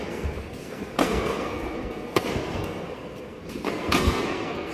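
Badminton rally in a large echoing hall: sharp cracks of racquets striking the shuttlecock about every second, the loudest a smash about four seconds in, with low thuds of players' feet on the court.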